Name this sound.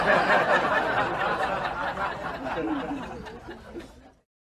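laughter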